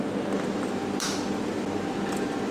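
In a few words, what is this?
lipstick case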